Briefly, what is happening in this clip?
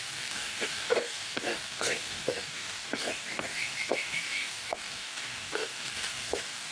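Wooden spatula knocking and scraping against a metal wok while leafy greens are stir-fried.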